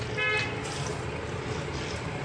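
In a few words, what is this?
car horn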